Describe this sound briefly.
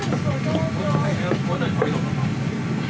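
Steady low cabin hum of a parked Airbus A350-900, from its air-conditioning and ventilation, with faint distant voices and a few light clicks over it.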